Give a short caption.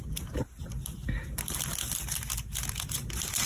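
Nail-art transfer foil with a snakeskin print crinkling and crackling as it is pressed onto a gel nail and peeled away.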